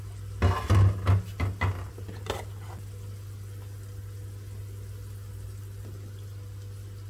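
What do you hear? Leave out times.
Wooden spoon stirring and scraping onions, tomato and herbs in a clay tagine, with scattered knocks and clicks against the pot.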